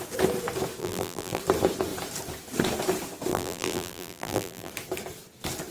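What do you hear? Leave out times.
Whiteboard duster rubbed over the board, wiping off marker writing: an irregular scrubbing and scratching with small knocks.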